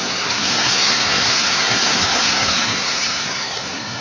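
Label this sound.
stream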